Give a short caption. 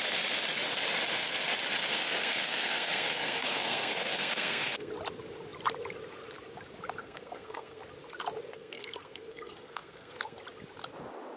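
Trout frying in a small camping frying pan, a loud steady sizzle with an occasional pop.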